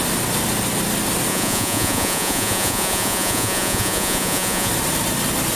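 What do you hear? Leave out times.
Steady, loud machinery noise of a tanker ship's engine room, from the running diesel generator sets and the MAN B&W two-stroke main engine. A strong low hum stays unchanged throughout, with faint thin high whines above it.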